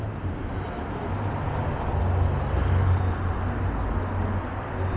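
Street traffic noise: a steady low engine rumble from road vehicles that grows louder about two seconds in.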